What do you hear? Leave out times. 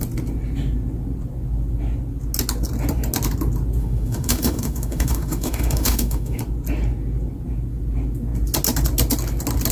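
Typing on a laptop keyboard: quick runs of key clicks with a few brief pauses between runs.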